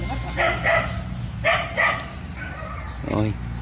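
Dog barking: two quick pairs of short, sharp barks about a second apart, then a weaker bark near the end, over a steady low hum.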